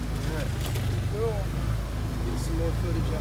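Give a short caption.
Side-by-side utility vehicle driving a rough dirt trail, heard from inside the cab as a steady, loud engine and road rumble.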